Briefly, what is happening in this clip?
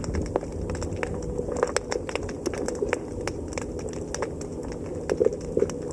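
Underwater reef ambience: a dense, irregular crackle of sharp clicks over a steady low rumble.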